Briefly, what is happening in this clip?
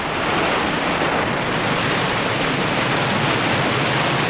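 Rushing, foaming sea water of a ship's bow wave as the hull pushes through the sea: a steady wash that grows slightly louder.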